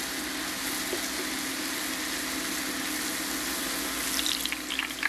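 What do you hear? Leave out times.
Apple sticks in a cornstarch batter deep-frying in a saucepan of hot oil.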